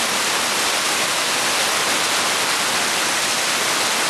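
Whitewater rapid rushing steadily over boulders.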